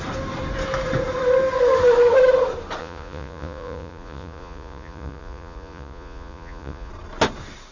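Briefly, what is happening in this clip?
Tractor-trailer crashing off the road into trees.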